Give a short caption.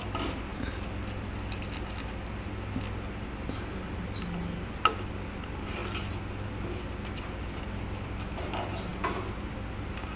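A Quaker parrot pecking and nibbling at a paper tube on its wire cage.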